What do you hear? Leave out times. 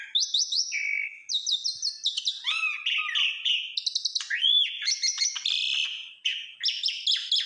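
Asian pied starling (jalak suren) singing at length: a loud, nearly unbroken string of varied phrases, with rapid chattering rattles, whistled notes and squeaky glides. This is the bird running through its repertoire of learned phrases ("bongkar isian").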